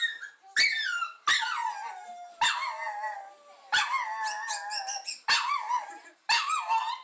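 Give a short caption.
Pug howling.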